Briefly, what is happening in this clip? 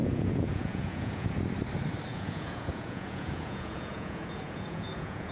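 Street traffic: cars and vans passing close by, engine and tyre noise swelling and fading over a steady city din.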